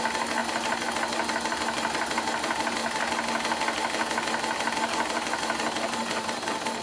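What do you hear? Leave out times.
Bassett-Lowke model traction engine running steadily on compressed air, its cylinder exhausting in a rapid, even beat with light mechanical clatter from the motion. The slight clunk is from a big end bearing not yet tightened.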